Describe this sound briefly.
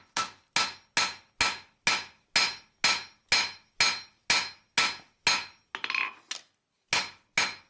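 Hand hammer striking red-hot iron on an anvil, drawing out the flattened arm of a forged cross.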